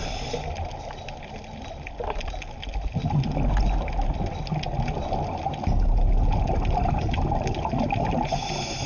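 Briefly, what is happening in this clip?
Scuba diver breathing through a regulator underwater.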